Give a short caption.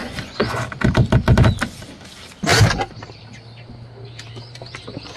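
Light clicks and knocks from fixing a cable and box in place.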